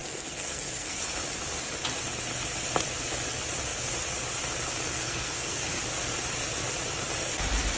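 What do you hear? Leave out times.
Egg-battered bread frying in hot oil in a pan.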